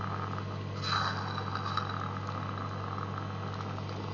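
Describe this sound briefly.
Dental surgical suction hissing in about six short bursts.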